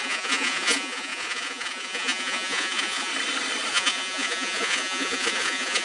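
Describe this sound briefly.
Small electric food processor running steadily, its blade chopping roasted vegetables into a thick purée.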